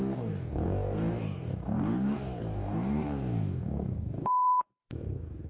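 ATV engine revving up and down in about four swells as the quad climbs over rocks. About four and a half seconds in, a brief steady censor bleep cuts in, followed by a moment of silence, then the engine running again more quietly.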